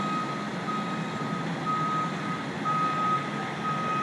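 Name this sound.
backup alarm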